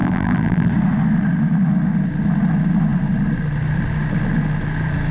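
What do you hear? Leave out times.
Motorbike engine running under way.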